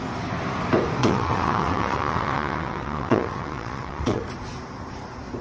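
Four sharp knocks over a steady background rumble: two close together about a second in, then single knocks past three and past four seconds.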